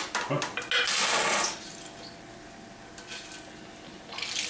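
Thin sheet-metal splash shield being handled and set against a milling machine: a few light metal clicks, then a sharp clank about a second in followed by a short rattle of the sheet, and a brief faint scrape near the end.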